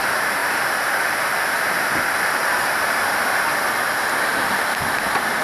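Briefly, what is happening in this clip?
Fire hose nozzle spraying a steady rushing stream of water.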